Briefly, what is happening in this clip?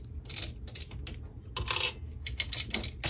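Scattered small metallic clicks and taps of a hex Allen key working the bolts of an Ender 3 V2 gantry wheel plate.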